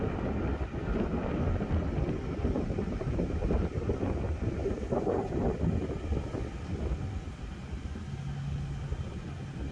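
Vehicle driving slowly, with engine and road noise rumbling, heard from inside the cab. A steady low engine hum comes up near the end.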